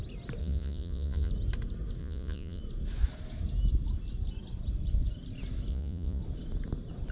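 Wind rumbling on the microphone, with a bird's high chirping repeated rapidly, about five chirps a second, and a few faint clicks.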